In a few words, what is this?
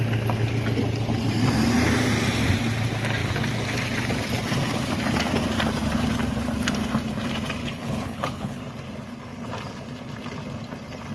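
car engine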